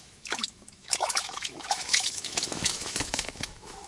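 Water splashing and sloshing in a hole in the ice as a hooked fish thrashes at the surface and is lifted out on the line: a quick, busy run of splashes lasting a couple of seconds.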